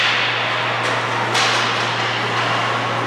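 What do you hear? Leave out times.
Sharp cracks of hockey sticks and puck striking the ice and boards, about five of them, each ringing off with the rink's echo, over a steady low hum.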